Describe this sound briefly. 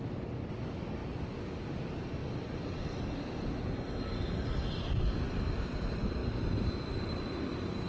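Twin-engine business jet at takeoff power as it lifts off.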